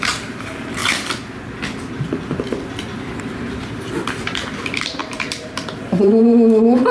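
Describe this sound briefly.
Foil cat-treat packaging being torn open and handled: crinkling and sharp clicks scattered through.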